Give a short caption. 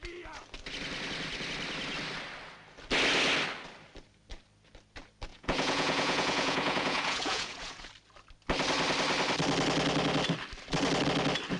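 Automatic weapons firing in long, rapid bursts, each run of shots broken by a short pause before the next burst starts.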